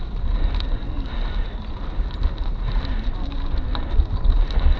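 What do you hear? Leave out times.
Bicycle being ridden slowly on a paved lane.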